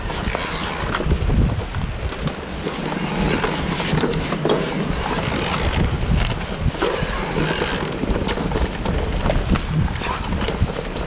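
Electric mountain bike rolling down a dirt forest trail, heard through a handlebar-mounted camera: a steady low rumble of wind on the microphone and tyres on dirt, with scattered knocks and rattles from the bike over the rough ground.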